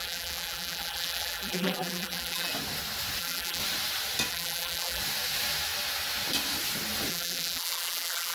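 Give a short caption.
Chicken feet sizzling as they fry in a wide metal pan, with a metal spatula clinking and scraping against the pan as they are stirred.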